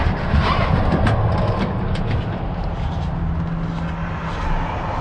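Several sharp clicks and knocks in the first two seconds from a hand working the crank knob of a VW Westfalia's louvred side window, over a steady background hiss. A low steady hum comes in for about two seconds past the middle.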